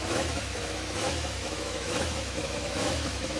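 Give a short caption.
MotoGP race bike engine running on a paddock stand.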